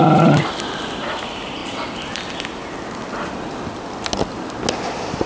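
A dog gives a low, drawn-out vocal sound that stops under half a second in. Then there is quiet, with a few faint short clicks and snaps.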